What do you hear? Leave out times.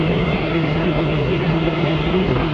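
Inside the cabin of an Ursus CitySmile 12LFD city bus, its Cummins ISB6.7 diesel engine and Voith automatic gearbox run with a steady low hum and a held tone.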